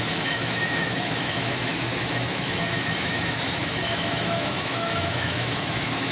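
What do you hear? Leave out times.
Haas MDC500 CNC milling center running behind its closed enclosure door: a steady machine whir with a constant high hiss over a low hum.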